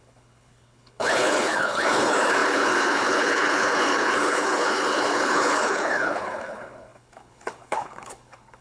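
Food processor motor and blade running through graham cracker crumbs and melted butter: it starts suddenly about a second in with a rising whine as it spins up, runs steadily for about four seconds, then whines down as the blade coasts to a stop. A few light clicks follow near the end.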